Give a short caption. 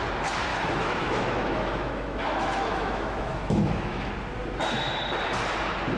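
Ice hockey rink sounds.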